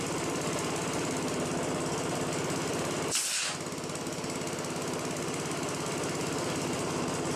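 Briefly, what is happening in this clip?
A motor runs steadily and loudly throughout, with a rapid mechanical pulse.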